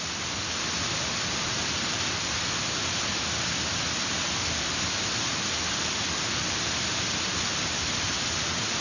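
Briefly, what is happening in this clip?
Waterfall.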